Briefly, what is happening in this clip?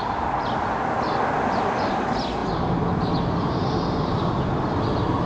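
Birds chirping in repeated short high notes while a Mercedes-Benz EQS 580 electric saloon drives past with no engine sound, only a hushed tyre and road noise.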